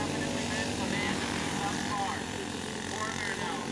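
A pack of racing go-kart engines droning steadily, their pitch shifting up and down as the karts run through the turn.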